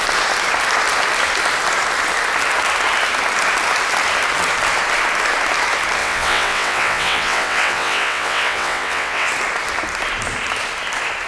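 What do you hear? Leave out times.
The last cello-and-piano chord dies away.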